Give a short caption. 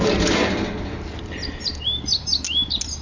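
Metal grill tongs and utensils rattling and clattering as they are rummaged in and lifted out of a metal box, in two bursts. Between them a small bird chirps several times.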